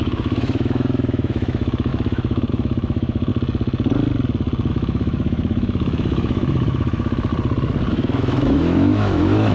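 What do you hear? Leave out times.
Dirt bike engine running as it is ridden, its pitch rising and falling with the throttle in a few short revs.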